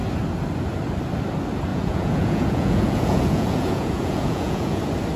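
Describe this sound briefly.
Surf breaking over rocks and washing up a sandy beach: a continuous rush that swells and eases with each wave. Wind buffets the microphone.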